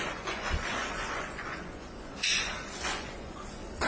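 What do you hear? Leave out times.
Handling noises.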